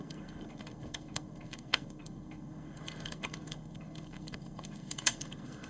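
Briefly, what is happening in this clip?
Irregular light clicks and crackles as fingers press and smooth a plastic keyboard membrane down onto the keyboard.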